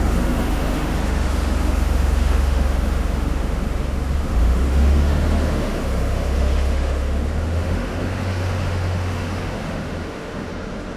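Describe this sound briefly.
A motor vehicle passing close on a street.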